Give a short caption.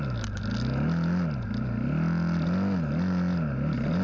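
KTM 500 XCF-W dirt bike's single-cylinder four-stroke engine worked on and off the throttle at low speed.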